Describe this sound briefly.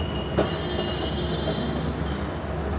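Lit gas-stove burner running with a steady low rumble and hiss.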